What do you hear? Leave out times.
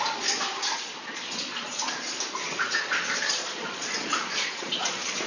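Water dripping and trickling in a wet mine tunnel: many small, irregular drips and splashes over a steady wash of running water.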